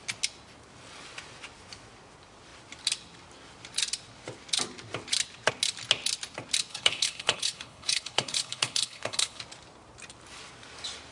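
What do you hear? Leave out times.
Ratchet wrench with an 8 mm hex bit clicking in quick runs as the filler plug on a rear differential is unscrewed.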